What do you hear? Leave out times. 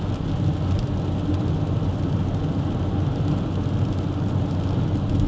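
Duster 1.3 TCe 4x4 driving at a steady speed: a continuous low drone of engine and tyre noise, with faint scattered ticks over it.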